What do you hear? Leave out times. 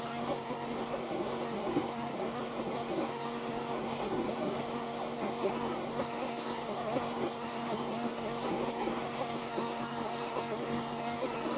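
Loud, steady rush of a mountain waterfall's creek tumbling over rocks.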